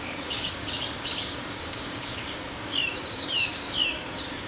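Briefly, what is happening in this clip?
Small songbirds chirping in scattered bursts of short, high, quickly repeated notes, over the steady hiss of falling rain.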